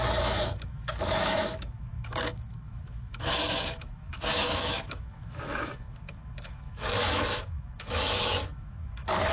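A 3/16-inch round file rasping by hand across the cutters of a Stihl chainsaw chain as it is sharpened. The file strokes come in pairs, each about half a second long, with short pauses between them, about eight strokes in all.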